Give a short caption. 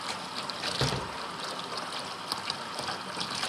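Water running in a steady stream down into the nasal cavity of a boiled whitetail deer skull, flushing out loose tissue.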